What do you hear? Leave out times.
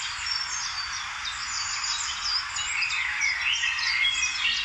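Many birds chirping and singing at once, a dense, continuous chorus of short overlapping calls.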